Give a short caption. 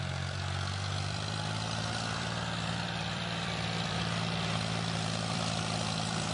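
John Deere 5036 D tractor's three-cylinder diesel engine running steadily under load while pulling a disc harrow.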